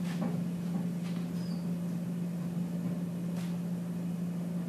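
Steady low hum of room tone, with a few faint soft clicks and rustles, about four, spread through it.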